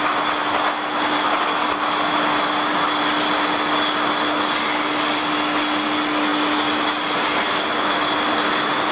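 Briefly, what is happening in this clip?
Bottle-loading conveyor of a glass-bottle sterilizer line running, carrying rows of glass vials: a steady machine noise with a constant low hum and high whine.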